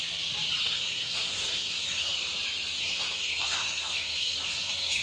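A crowd of young chicks peeping continuously, many high, short, overlapping peeps running together into one dense chorus.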